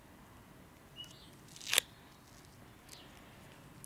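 Gorilla clear repair tape being peeled off its roll and wrapped around a card, with one short sharp peel about two seconds in and a fainter one about a second in.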